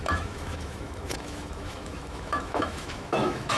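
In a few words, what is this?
pots and pans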